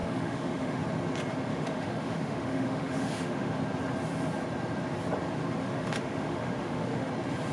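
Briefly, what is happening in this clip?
Steady, even background hum like a fan or air conditioner, with a few light clicks as playing cards and pennies are handled on a cloth-covered table.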